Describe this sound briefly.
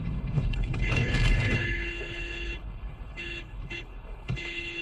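A car horn blares over the heavy low rumble of a vehicle on the road.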